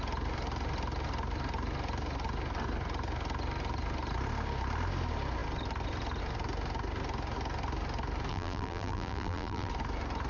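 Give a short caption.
Motor vehicle engine running steadily, with a deep rumble and a constant rushing noise over it.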